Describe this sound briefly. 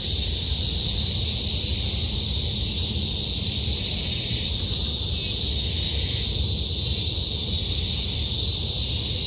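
Insects droning steadily in one high, unchanging pitch, over a low steady rumble.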